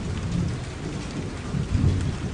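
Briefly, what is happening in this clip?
Steady rain falling on wet ground, with low rolls of thunder.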